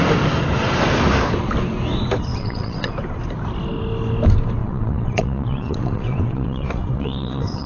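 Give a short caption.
Kayak being launched and boarded: irregular knocks and bumps of the paddle and gear against the hull, with water gurgling around it.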